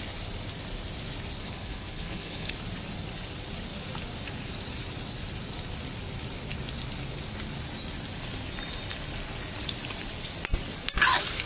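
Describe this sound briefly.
Sliced onions sizzling steadily as they fry in hot oil in a wok. A few sharp clinks of the ladle against the pan come through.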